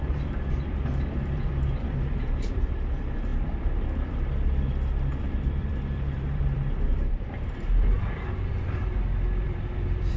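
Semi-truck's diesel engine and road noise heard from inside the cab: a steady low drone while driving on the freeway. The engine note shifts about six and a half seconds in, with a short thump a second later.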